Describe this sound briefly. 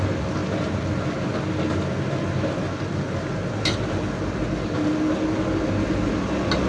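A metal spatula stirring and scooping udon noodles and vegetables in a wok, with scattered sharp clinks as it strikes the wok, over a steady background hiss.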